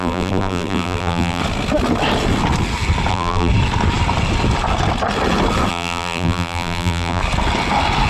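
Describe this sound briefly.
Specialized Kenevo electric mountain bike rolling down a dirt forest singletrack: tyres rumbling over earth and roots, with constant rattling and knocks from the bike as it bounces over the bumps.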